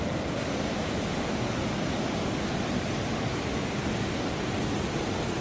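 Steady rush of floodwater pouring over a low waterfall and concrete weir, the falls running unusually full with rain and snowmelt.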